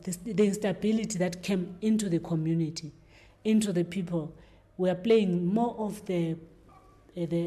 I had been witnessing Thembi training a group of young dancers upstairs for a while; now we are in Thembi’s office, and the light is fading quickly outside. Somewhere in the emptying building, you can still hear someone practicing, singing… while Thembi beautifully relates many of her experiences as a women artist. Here she describes to me her new production and especially the history it relates…
Thembi Ngwabi was trained as an actress at Amakhosi and also become a well-known bass guitarist during her career; now she’s training young people as the leader of the Amakhosi Performing Arts Academy APAA.
The complete interview with Thembi Ngwabi is archived at:
29 October 2012, ~18:00